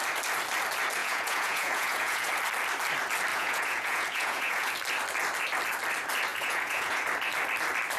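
Audience applauding, starting suddenly and holding steady, then dying away near the end.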